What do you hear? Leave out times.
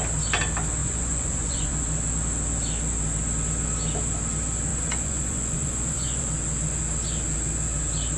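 Light hammer taps on a metal punch, stamping a decorative design into a copper fitting.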